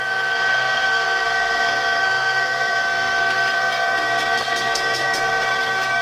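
Electric motor of a horizontal boring machine running free with a steady whine, its bit not yet in the wood. Light clicks and knocks come in from about halfway.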